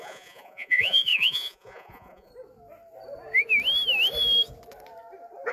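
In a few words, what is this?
dogs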